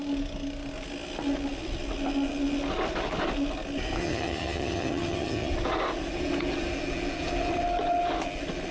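Bicycle rolling along at speed, with a steady buzzing hum from the bike that breaks off now and then. Wind rumbles on the action-camera microphone, and there are a few short knocks as the bike goes over bumps.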